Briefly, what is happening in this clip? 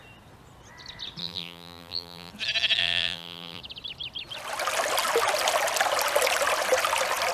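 Sheep bleating several times.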